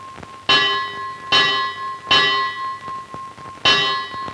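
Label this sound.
bell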